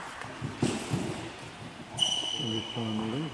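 Voices talking in a large hall, with a few light taps of a table tennis ball about half a second in. A thin, steady high tone sounds for about a second and a half in the second half.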